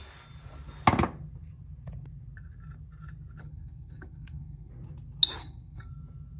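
Small knocks and clicks of a drill and hole saw being handled and set against a plastic collar, over a steady low hum; a sharp click about a second in and another about five seconds in.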